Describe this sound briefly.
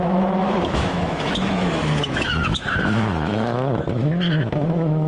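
Rally cars driven flat out, one of them a Ford Focus WRC. The engine note climbs and falls back again and again as the drivers shift and lift for the bends.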